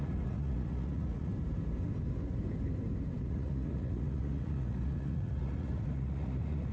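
Helicopter cabin noise in flight: the steady heavy rumble of an Airbus EC130's rotor and turbine heard from inside the cabin, with a faint steady high whine over it.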